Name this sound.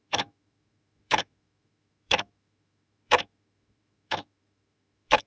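clock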